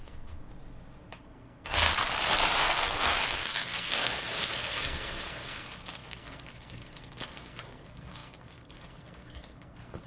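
Trading cards handled briefly, then plastic packaging crinkling and crumpling. The crinkle starts suddenly about two seconds in and fades away over the next few seconds, with a few faint clicks after.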